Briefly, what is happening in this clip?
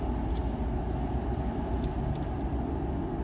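Steady road noise of a moving car heard from inside the cabin: tyres and engine making an even low rumble.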